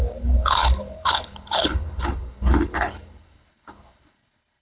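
Close-up crunching of a crisp Indonesian kerupuk cracker being bitten and chewed, a quick run of sharp crunches over about three seconds.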